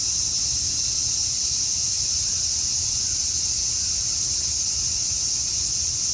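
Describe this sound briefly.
Cicadas singing in a steady, unbroken high-pitched drone, with a low steady rumble underneath.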